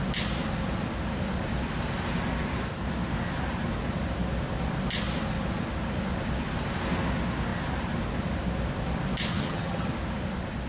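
Steady city street noise with a low traffic rumble, broken by three short, sharp high-pitched hisses about five seconds apart.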